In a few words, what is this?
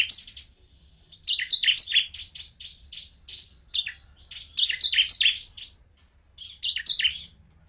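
prinia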